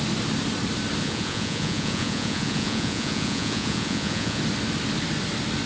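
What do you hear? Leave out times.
New Holland CR8.90 combine harvester working in standing wheat, a steady, even drone of engine and machinery.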